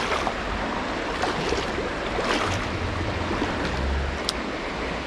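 Steady rush of flowing river water, with uneven low wind rumble on the microphone and a single faint click about four and a half seconds in.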